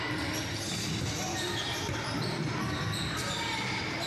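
A basketball bouncing on a gym court during a game, with two sharp thumps about a second apart, over background voices.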